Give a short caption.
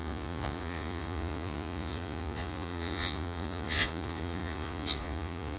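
A person chewing a yogurt-dipped strawberry close to the microphone: a few short, wet clicks scattered through, over a steady low background rumble.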